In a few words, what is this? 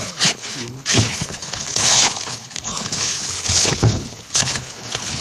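snow shovel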